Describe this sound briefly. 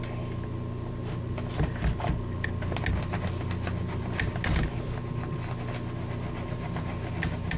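Scattered light taps and knocks of hands and drawing things being handled at a desk, over a steady low hum.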